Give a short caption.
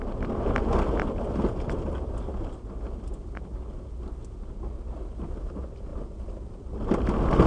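A Jeep Wrangler driving over an icy, puddled dirt trail, heard from inside the cabin. A steady low rumble runs throughout. Three spells of louder crunching and splashing come from the tyres breaking through ice and water.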